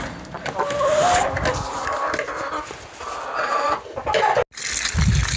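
Chickens clucking, a series of short calls. About four and a half seconds in, the sound cuts off briefly and gives way to a low rumbling noise.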